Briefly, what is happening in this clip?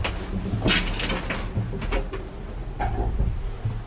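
Slope car's drive whining down in pitch over a rumble as the car comes to a stop.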